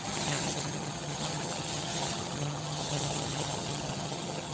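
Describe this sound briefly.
Outboard motor of a Rota Fisher 6.60 boat running steadily underway, with water noise around the hull.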